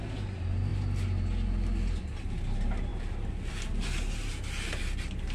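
A vehicle engine running steadily at idle as a low rumble, with a few light clicks and knocks over it.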